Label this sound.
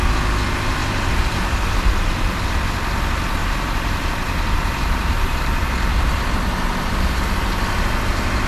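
vehicle engine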